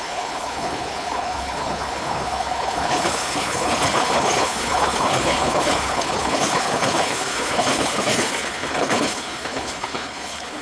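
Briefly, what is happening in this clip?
Passing multi-car passenger train.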